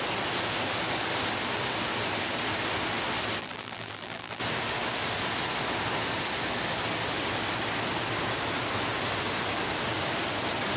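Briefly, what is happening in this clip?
Automatic rollover car wash machine running.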